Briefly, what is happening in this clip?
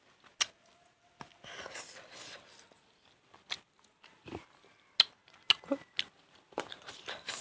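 Close-miked chewing and lip smacks of a person eating rice and chicken curry by hand, with scattered sharp clicks.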